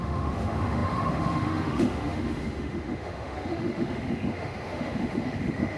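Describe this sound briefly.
Diesel-hauled passenger train passing close by.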